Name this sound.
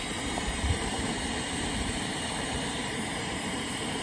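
torch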